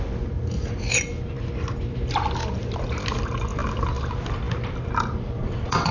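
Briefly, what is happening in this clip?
Water poured from a glass jug into a drinking glass on a wooden table, with several sharp clinks of glass.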